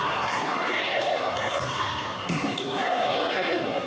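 Volleyball rally in a sports hall: the ball is struck several times, roughly a second apart, amid players' calls and shouts.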